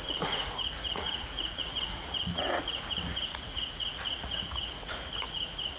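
Night insect chorus: several insects trilling steadily at a high pitch, one of them chirping in a fast pulsing rhythm. A couple of faint soft mouth or handling noises come through about half a second in and again about two and a half seconds in.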